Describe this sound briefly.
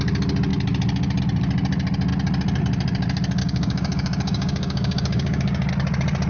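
Wooden fishing boat's engine running steadily under way, a constant low drone that does not change in pitch or level.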